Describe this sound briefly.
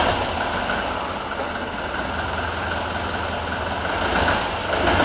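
Diesel engine idling steadily on a railway shunting vehicle, with several brief louder swells.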